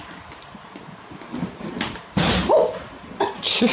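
A rubber balloon bursting with a single loud pop as a young macaque bites it, about two seconds in, followed by short, high yelping cries from the monkey.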